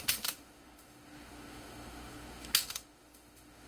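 Self-adjusting wire stripper clamping and snapping on a thin wire: a quick cluster of sharp clicks just after the start, then another sharp click with a smaller one a little under three seconds in.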